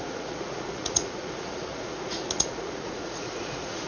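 A few faint, short computer-mouse clicks in two small clusters, about a second in and again about two and a half seconds in, over a quiet studio background.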